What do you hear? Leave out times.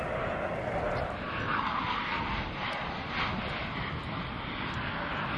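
Steady jet engine noise from Blue Angels F/A-18 Hornets flying overhead in a four-ship formation.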